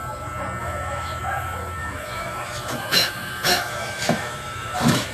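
Corded electric hair clippers buzzing steadily as they cut hair. A few short, sharp knocks come in the middle and are louder than the buzz.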